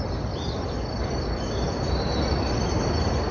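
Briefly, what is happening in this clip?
Woodland ambience: small birds chirping now and then over a steady low background rumble.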